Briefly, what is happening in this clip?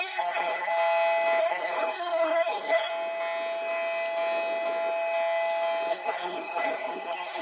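Warning siren of a railway bascule bridge sounding a steady two-tone note while the span is lowered, with gusty wind rumbling on the microphone.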